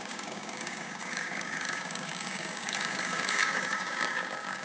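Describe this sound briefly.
Model railway steam tank locomotive and its coaches running along the track towards the microphone, the motor and wheels getting louder with a few clicks.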